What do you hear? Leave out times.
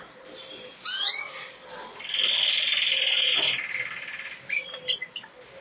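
African grey parrot calling.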